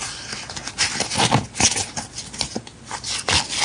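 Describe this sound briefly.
Paper stickers and sheets rustling and crinkling as they are handled and leafed through by hand, in many small crackles.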